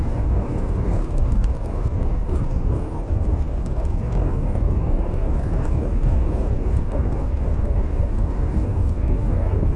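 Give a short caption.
Motorcycle riding at steady road speed, heard from a bike-mounted camera: a loud, steady low rumble of wind on the microphone over the drone of the engine and tyres.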